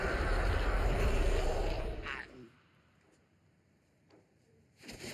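A loud, steady rushing blast hits a person's face for about three seconds and then cuts off, leaving it fairly quiet.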